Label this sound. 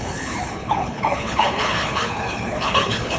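chicken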